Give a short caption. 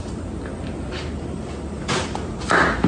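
Chef's knife cutting through raw pumpkin pieces and knocking on the cutting board, a string of irregular sharp knocks.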